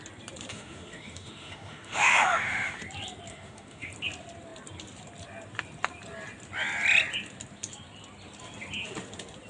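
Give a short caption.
House crows cawing.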